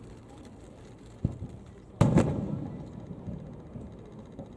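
Aerial firework shells bursting: a sharp bang about one and a half seconds in, then a louder double boom just after two seconds that rumbles away, and another bang at the very end.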